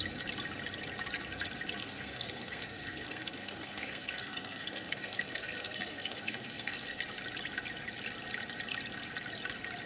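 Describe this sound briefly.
Aquarium filter and air bubbles: a steady trickling, bubbling water sound with fine crackles of bursting bubbles.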